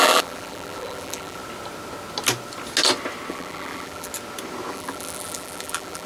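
A heat gun blowing a steady rush of hot air, switched off just under half a second in. After it, two sharp clicks and light ticking as fingers handle the circuit board and its chips.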